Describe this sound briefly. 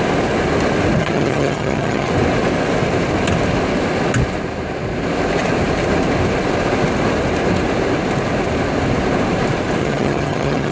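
Heavy rain pouring steadily onto pavement, with the swish of cars driving through standing water on a flooded road. A few short thumps stand out.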